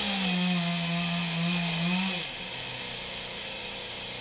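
Chainsaw engine revving up sharply, holding a high steady pitch for about two seconds, then dropping back to a lower, quieter running speed.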